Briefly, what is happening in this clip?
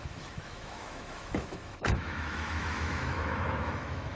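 A car door banged shut hard.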